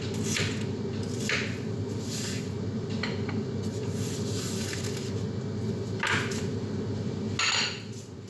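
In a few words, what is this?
knife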